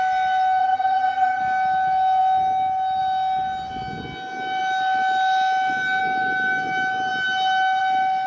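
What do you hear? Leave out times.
Federal Signal 2001-130AC rotating electromechanical warning siren sounding a steady alert tone as a test, its level swelling and dipping as the horn turns.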